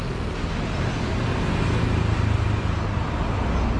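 Street traffic noise from motorbikes and cars on a city road, with a low engine rumble that swells about halfway through and then eases.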